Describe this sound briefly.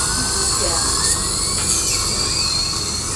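Steady low hum and hiss of dental equipment running, with a faint thin whistle that wanders slowly up and down in pitch.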